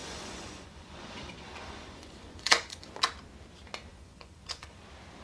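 A faint, quiet room, then small sharp snaps and clicks about two and a half seconds in, with a few more over the next two seconds. These are a priest breaking and handling the large altar host over the paten and chalice.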